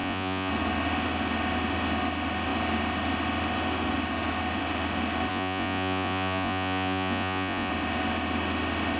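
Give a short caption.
A 2006 John Deere 320 skid steer loader's diesel engine running steadily under load while pushing snow, heard from the operator's seat with a strong low hum.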